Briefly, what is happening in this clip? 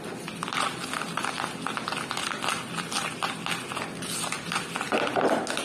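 Plastic spoon stirring and scraping in a plastic bowl, mixing bleaching powder and hydrogen peroxide into a paste.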